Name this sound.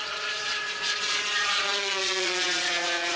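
motorcycle engine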